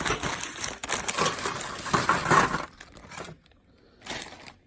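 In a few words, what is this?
plastic bag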